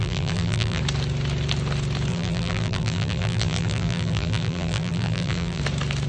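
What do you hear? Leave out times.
A fire crackling with irregular sharp pops over a steady low engine drone.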